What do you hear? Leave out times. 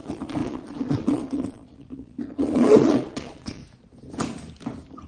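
Handling noise from a coated-canvas and leather satchel: irregular rustling bursts as the bag is moved about.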